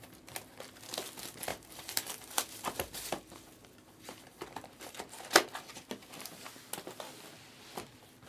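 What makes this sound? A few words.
plastic wrapping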